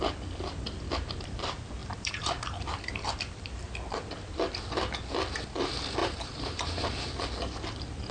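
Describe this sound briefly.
Close-miked biting and chewing of crunchy raw vegetables, a run of sharp wet crunches throughout.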